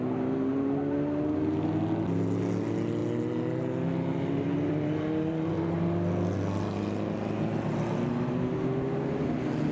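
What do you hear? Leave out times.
Several FJ1600 single-seater race cars, with Subaru 1.6-litre flat-four engines, accelerating past on the circuit, their engine notes overlapping and climbing again and again as they pull through the gears.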